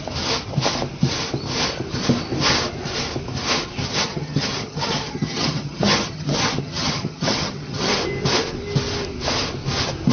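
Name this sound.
dough patting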